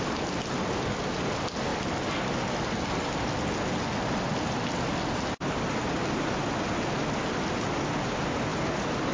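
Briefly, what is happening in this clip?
Swollen river rushing over rocks in white-water rapids: a loud, steady rush of water.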